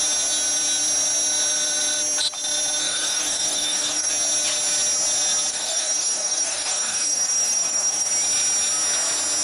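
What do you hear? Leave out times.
CNC router spindle running at high speed, its bit cutting into a rotating wooden workpiece held on the machine's rotary fourth axis: a steady high whine made of several held tones over a rough cutting noise.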